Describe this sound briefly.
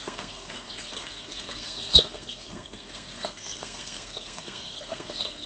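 Day-old chicks peeping on and off in short high chirps.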